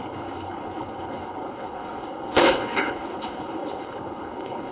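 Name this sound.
knife chop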